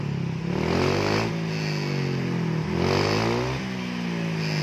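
Honda Vario scooter with an SKR aftermarket exhaust, a copy of a CMS muffler, revved up and down twice with the throttle, then dropping back to a steady idle near the end.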